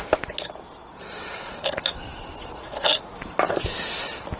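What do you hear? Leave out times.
Irregular sharp metallic clinks and knocks as a steel NATO swivel tow hitch and hand tools are handled on a workbench while the hitch's bottom plate is worked loose.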